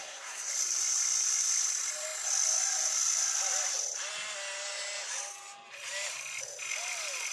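RC excavator's electric motors whining high and steady as the boom and bucket move through the soil, stopping and restarting a few times. A wavering, warbling call runs underneath.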